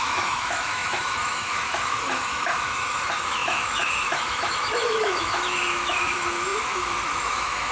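Handheld electric hair dryer running steadily, blowing on a wet cat's fur. A few short high chirps come through about three and a half and five and a half seconds in.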